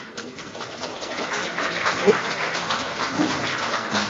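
Light applause from an audience, a dense patter of claps that swells over the first two seconds and then holds.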